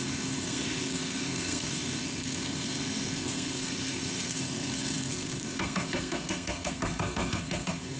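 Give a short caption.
Chicken pieces, sliced bell peppers and red onion sizzling in a hot frying pan as they are stirred and turned with tongs, over the steady hum of an air fryer.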